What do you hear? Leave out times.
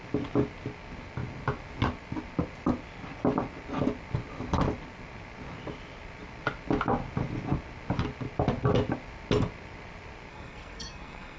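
Irregular clicks and knocks of small metal and plastic rifle parts and tools being handled while a trigger guard is fitted to an AR-style rifle's lower receiver.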